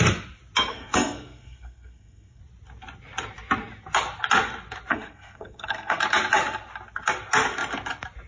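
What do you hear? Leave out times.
Irregular clicks, knocks and rattles of a plastic bulkhead light fitting and its 2D fluorescent lamp being handled.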